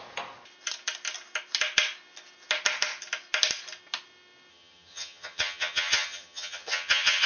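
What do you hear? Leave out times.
Ball-peen hammer striking a steel punch in quick runs of taps with short pauses, driving a bearing race out of a cast-iron lathe headstock housing. The race is being worked around its edge a little at a time.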